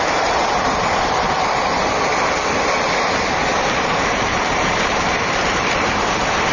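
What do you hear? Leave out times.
A moving passenger train heard from aboard one of its coaches: a steady, even running noise of wheels on rails and coach rattle, with no single knock or squeal standing out.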